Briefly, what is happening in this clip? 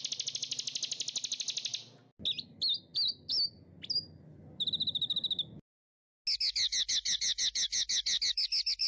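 Songbird recordings spliced together with abrupt cuts: harsh, rapid rolling trills and rattles.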